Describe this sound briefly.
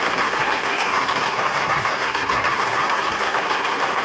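Small toy motor driving a cube of interlocking plastic gears: a steady whir with rapid, continuous clicking of meshing plastic teeth.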